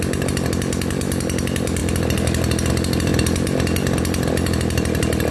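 Mitsubishi T180 brushcutter's 36 mm-bore two-stroke engine running steadily just after starting, with a crisp, sharp firing note.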